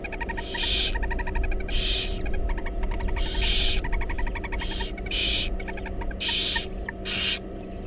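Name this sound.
barn owl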